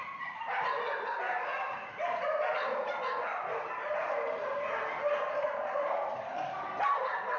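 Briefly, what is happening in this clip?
Many kennelled dogs barking, yipping and whining together in a continuous, overlapping chorus.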